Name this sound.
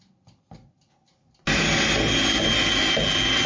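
hand mixer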